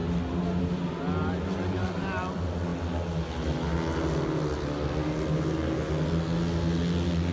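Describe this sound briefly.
Four speedway bikes' single-cylinder methanol engines racing round the track, their pitch repeatedly rising and falling as the riders open up on the straights and back off into the bends.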